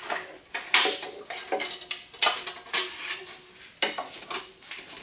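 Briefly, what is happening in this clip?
Irregular metallic clinks and knocks of hand tools on the car's underside, some ringing briefly, while the starter is being worked free of the automatic transmission being removed.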